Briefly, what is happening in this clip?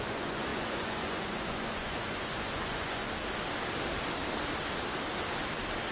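Radio-controlled model airplane's motor and propeller, heard from a camera on board: after a few clicks.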